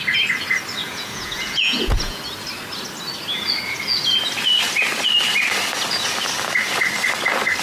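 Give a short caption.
Many small birds chirping and trilling without a break, with quick rapid-fire trills mixed in among single chirps. A few light knocks sound now and then.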